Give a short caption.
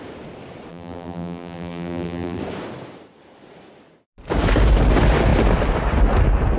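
Steady surf and wind noise.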